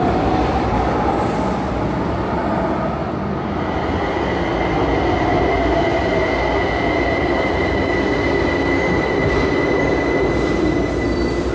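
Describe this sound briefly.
São Paulo Metro train moving along the platform, with electric motor whine rising and falling in pitch and wheels squealing on the rails.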